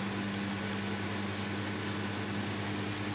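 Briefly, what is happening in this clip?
An engine idling steadily, a low, even hum that does not change.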